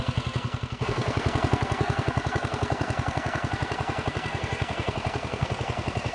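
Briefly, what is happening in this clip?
Kamco walk-behind power tiller's single-cylinder diesel engine running steadily under load as the tiller puddles a flooded rice paddy, a fast even beat.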